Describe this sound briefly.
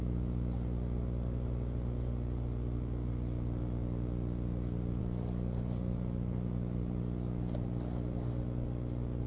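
Steady low drone made of several held tones, with a constant thin high whine above it, unchanging in pitch and loudness throughout.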